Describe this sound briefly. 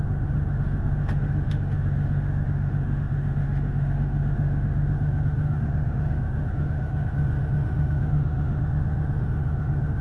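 Mercedes-Benz Citaro city bus's engine idling steadily while the bus stands at a stop.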